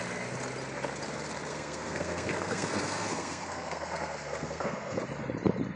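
A 1992 Jeep's straight-six engine pulling steadily under load as the Jeep drives up a steep dirt hill, with gravel and stones crunching and clattering under the tyres.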